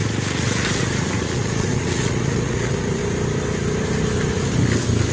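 Daihatsu Gran Max van's engine running steadily as it drives, a low even drone.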